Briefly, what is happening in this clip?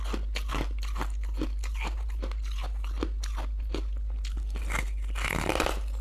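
Close-miked biting and chewing of crunchy buckwheat chunks: a steady crackle of small crunches.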